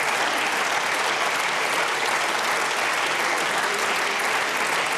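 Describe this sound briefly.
Applause from many people clapping in the parliament benches, steady throughout.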